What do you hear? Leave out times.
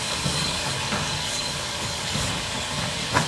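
Climax geared steam locomotive moving slowly with its train: steam hissing over the rolling of the wheels.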